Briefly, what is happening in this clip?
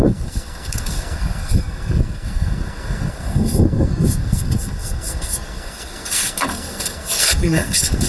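Hand tools working at a steel lintel on brickwork.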